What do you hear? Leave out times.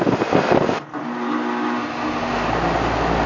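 Outdoor air-conditioner condenser unit running with power restored and a new run capacitor fitted.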